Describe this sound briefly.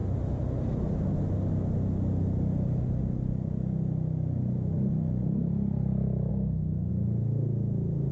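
Motor vehicle engines running on a wet road, their pitch rising and falling as they pass, over a steady low rumble.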